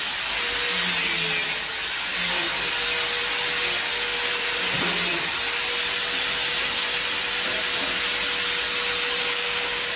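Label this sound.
dishwashing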